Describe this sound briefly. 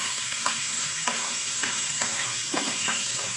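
Potato wedges sizzling in hot mustard oil in a frying pan, a steady hiss, while a spatula stirs and turns them with repeated short scrapes against the pan.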